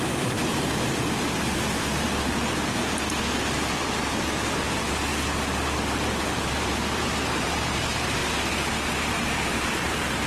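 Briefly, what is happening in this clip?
Heavy diesel trucks driving past on a rain-soaked road: a low engine sound under a steady hiss of rain and tyre spray.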